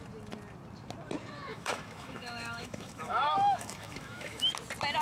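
Sharp smack about one and a half seconds in, then voices shouting and calling out a few times over an open-air background.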